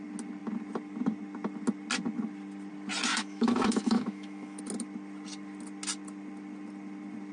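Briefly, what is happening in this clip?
Small metal tools and parts handled on a bench top: scattered light clicks.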